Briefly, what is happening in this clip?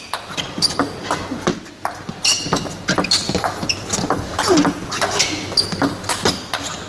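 Table tennis rally.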